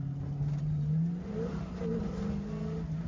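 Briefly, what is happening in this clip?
A 1971 Ford Maverick's engine running hard around an autocross course: long stretches at steady revs, broken several times by short dips and rises in pitch as the throttle is lifted and reapplied.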